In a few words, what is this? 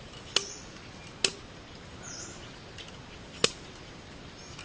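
bamboo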